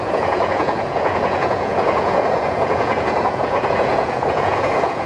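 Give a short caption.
Diesel freight train locomotive horn: a short blast.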